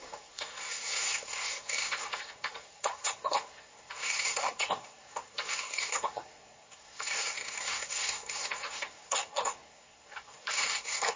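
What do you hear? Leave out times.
Four-jaw lathe chuck being adjusted by hand while dialling in a workpiece to run true.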